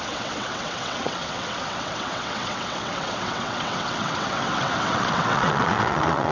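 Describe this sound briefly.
Small rocky stream flowing, a steady rushing, gurgling wash of water.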